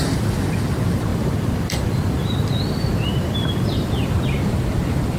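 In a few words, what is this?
ambience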